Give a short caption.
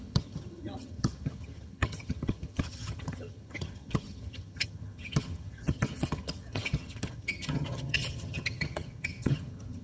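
Basketball dribbled on a hard outdoor court: many sharp, irregular bounces throughout.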